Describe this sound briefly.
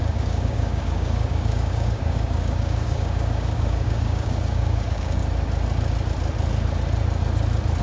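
Single-engine light aircraft's piston engine and propeller running steadily, heard from inside the cabin as the plane taxis on the ground.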